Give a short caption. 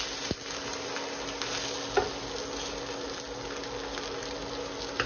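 Shredded cabbage and ham batter sizzling as it fries in oil in a hot frying pan.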